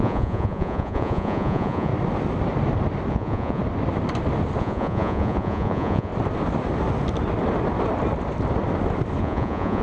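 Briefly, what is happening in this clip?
Steady, loud wind buffeting the microphone, mixed with the rush of water along the hulls of a trimaran under sail.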